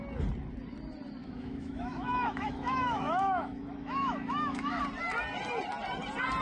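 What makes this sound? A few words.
crowd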